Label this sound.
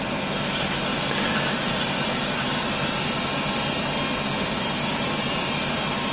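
laptop click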